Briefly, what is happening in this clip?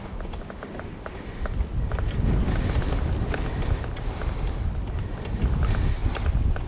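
Wind buffeting the microphone of a bicycle-mounted action camera while riding, a low rumble that surges and eases several times, with tyre noise and small clicks and rattles from the bike rolling over a rough dirt surface.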